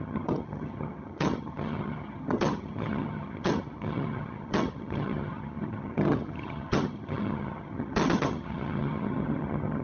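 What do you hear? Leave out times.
Aerial fireworks bursting overhead.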